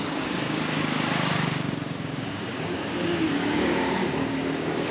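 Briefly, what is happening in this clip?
Street traffic with small motorbike engines.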